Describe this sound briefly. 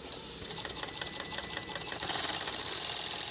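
Industrial 5-thread overlock (edging) machine starting to sew.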